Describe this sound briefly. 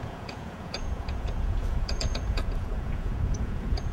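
Low wind rumble on the microphone.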